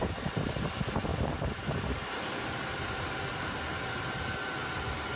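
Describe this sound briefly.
Steady cockpit noise on a KC-135 flight deck with its jet engines at taxi power: an even rush with several steady high whining tones.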